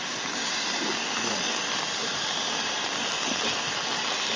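Steady hiss of steam escaping from steam locomotives standing and moving slowly at a station, with no exhaust beats.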